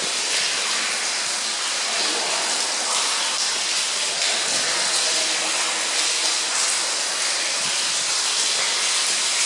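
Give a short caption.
Steady rushing hiss of water dripping and running inside a rock tunnel, with footsteps on the wet floor.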